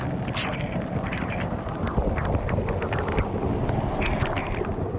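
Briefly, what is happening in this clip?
Hot spring waterfall pouring and splashing right over the camera.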